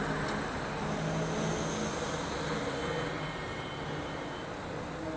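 Street traffic noise with motor-vehicle engine hum, swelling slightly a second or two in as a vehicle passes.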